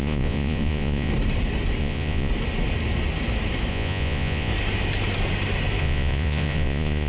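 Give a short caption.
Supercharged 6.2-litre V8 of a 2019 Chevrolet Corvette Z06 and its road noise, heard from inside the cabin while driving.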